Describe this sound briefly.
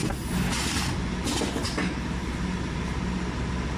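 Mask earloop welding machine cycling as it welds ear loops onto mask blanks.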